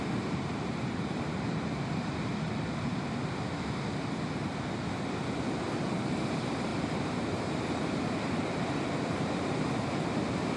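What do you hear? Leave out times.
Heavy ocean surf: large white-capped waves breaking offshore and foam washing up over the sand, heard as a steady, even rush of noise with no separate crashes standing out.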